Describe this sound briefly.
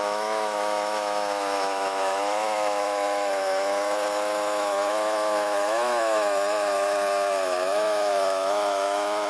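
Two-stroke chainsaw running at high revs while ripping a log lengthwise into slabs, its pitch dipping and recovering as it works through the cut.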